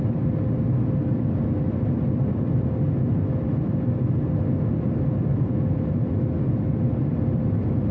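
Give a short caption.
Airliner cabin noise in cruise flight: a steady, loud rush of engines and airflow with a constant hum running through it.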